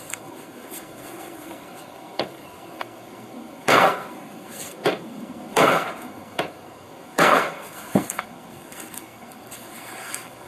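Ball-peen hammer striking a snap-setting punch to crimp a snap fastener through jacket fabric: three hard blows about two seconds apart, each followed by a lighter tap, after a few small clicks as the snap parts are fitted by hand. The blows land on a base the owner finds not solid enough to set the snap properly.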